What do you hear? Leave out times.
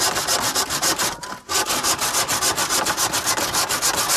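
Hand saw cutting across a corrugated fibre-cement (slate) roofing sheet.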